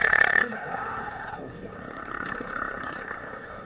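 Little penguins calling: a loud drawn-out call that stops about half a second in, then quieter, shorter calls and a faint long call in the second half.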